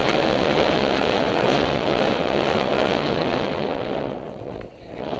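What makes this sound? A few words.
wind noise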